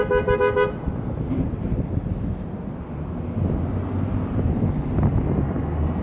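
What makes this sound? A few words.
horn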